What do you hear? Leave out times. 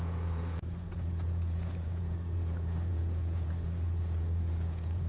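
Tohatsu 20 hp outboard motor running steadily at cruising speed, pushing an inflatable boat through light chop.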